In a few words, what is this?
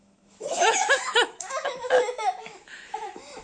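child laughter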